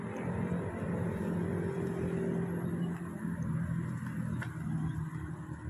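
Road traffic passing close by: a motor vehicle's engine gives a steady low hum over road noise, easing off near the end, with one short click shortly before.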